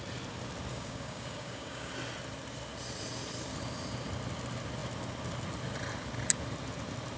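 Noctua NH-D9L CPU cooler's 92 mm fan running at 50% speed, a steady, quiet whir and hum that is barely audible, with a small click about two-thirds of the way through.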